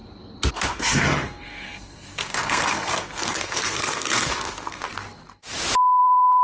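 Crinkling and rustling of packaging being handled, followed near the end by a short steady beep.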